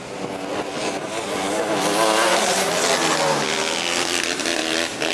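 Engines of small Racer 250 autocross buggies revving hard, their pitch rising and falling with throttle and gear changes as they race around the dirt track. The sound swells about one and a half seconds in and eases near the end.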